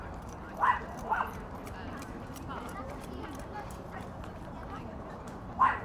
Oxford, UK - outside restaurant, ambience
ambience outside of a restaurant near river Thames, at a sunny Saturday afternoon in early spring
(Sony PCM D50)